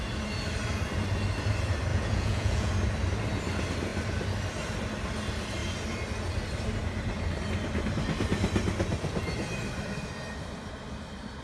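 Double-stack intermodal freight cars rolling past: a steady rumble and clatter of steel wheels on rail, fading from about nine seconds in as the end of the train moves away.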